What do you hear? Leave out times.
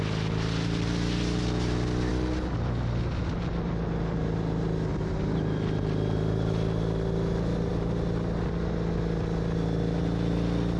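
Triumph Thruxton parallel-twin engine and exhaust under way at a steady cruise, its pitch climbing slightly.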